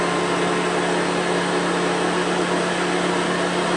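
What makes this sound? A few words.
vacuum cleaner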